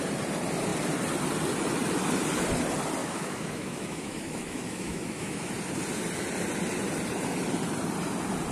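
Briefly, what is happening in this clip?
Mountain stream rushing over rocks and spilling down a small waterfall, a steady roar of water that grows louder as it goes.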